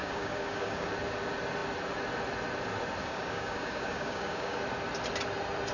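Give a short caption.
Steady cockpit hum of a Boeing 737 Classic full flight simulator, a level engine-and-airflow drone holding several fixed tones.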